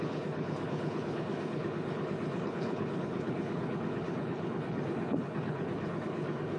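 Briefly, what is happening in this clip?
Boat engine running at a steady speed under way, a constant drone.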